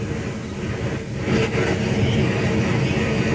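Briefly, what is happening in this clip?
Steady low rumble of a stump fire drawing air up through a steel-pipe burn barrel.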